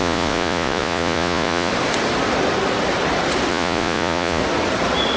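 Indoor swimming pool ambience: a steady rush of noise in the hall, with swimmers splashing as they swim freestyle in the lanes.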